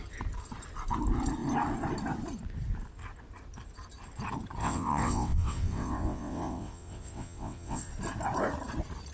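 Two small dogs playing chase, making scattered growls, yips and whimpers in irregular bursts.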